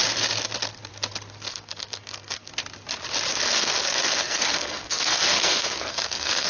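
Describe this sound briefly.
Thin printed sewing-pattern paper crinkling and rustling in irregular spells as it is handled and cut out with scissors.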